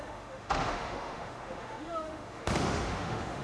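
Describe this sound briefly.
Aerial cylinder firework shells bursting overhead.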